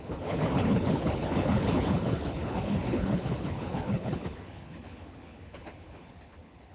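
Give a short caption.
JR Shikoku 2700 series diesel express train passing close by.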